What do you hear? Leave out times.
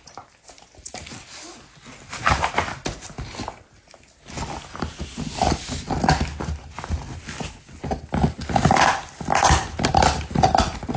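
A dog gnawing and crunching a lamb bone.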